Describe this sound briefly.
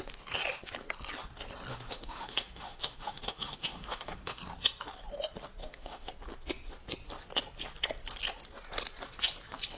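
A person biting and chewing crispy golden fried filled cakes close to a clip-on microphone. A continuous run of small sharp crunches and crackles as the crust breaks between the teeth.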